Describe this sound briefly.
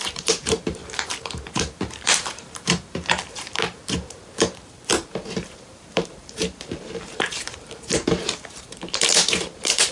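Clear slime tinted red being kneaded and squeezed by hand, making a dense, irregular run of sticky clicks and pops.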